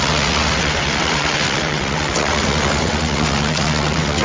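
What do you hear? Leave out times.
A boat engine running steadily, with wind on the microphone and the wash of waves.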